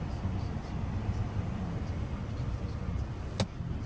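Steady low rumble inside a stationary car's cabin, with a single sharp click about three and a half seconds in.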